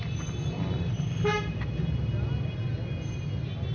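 A vehicle horn gives one short toot about one and a half seconds in, over a steady low rumble.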